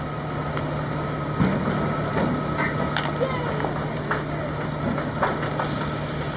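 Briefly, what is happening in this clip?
Diesel engines of a timber crane and a Fendt tractor running steadily while logs are loaded, with a few sharp knocks of logs being handled.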